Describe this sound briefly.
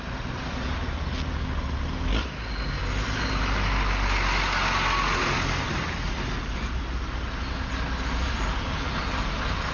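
Roadside traffic: heavy diesel trucks rumbling.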